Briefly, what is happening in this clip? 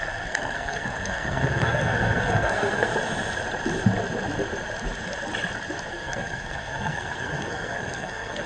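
Underwater ambience on a scuba dive.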